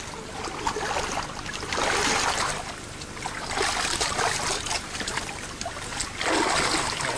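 Shallow river water sloshing and splashing in several surges as people wade and grip a giant wels catfish lying in the water. The last surge, near the end, is the loudest.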